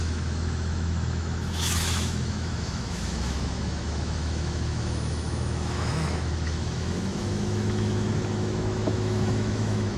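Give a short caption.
Car engine and road noise heard from inside the cabin while driving, a steady low drone.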